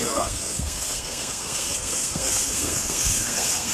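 Battery-powered blower fan of an inflatable costume running steadily, a constant hiss of air, with the nylon costume rubbing and rustling against the microphone.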